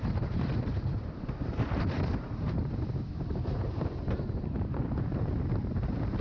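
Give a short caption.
Fast open tour boat running at speed through churning tidal rapids: a steady engine drone under heavy wind buffeting on the microphone and rushing white water.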